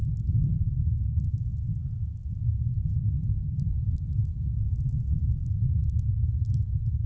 Utena, Lithuania, hangar and vlf
small local aeroport. contact microphones on hangar door holder and electromagnetic antenna in the air